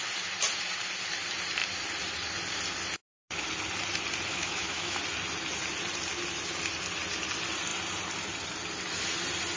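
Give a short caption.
Steady even hiss of background noise, with a few sharp metallic clinks.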